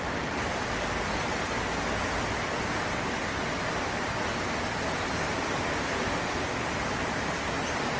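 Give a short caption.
Heavy rain falling steadily on leafy foliage, an even hiss.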